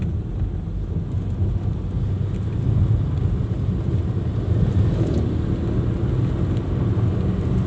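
Steady low rumble of a car driving, heard from inside the cabin, with one brief knock just after the start.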